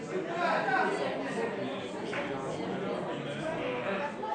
Contades, Strasbourg, France - LaTaverneFrançaise
dans le bar LaTaverne à Strasbourg le 18 Mars 2014 au soir
18 March 2014